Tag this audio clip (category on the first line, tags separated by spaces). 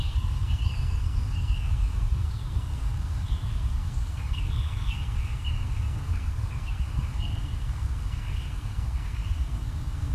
Soundscapes > Nature
meadow natural-soundscape phenological-recording raspberry-pi soundscape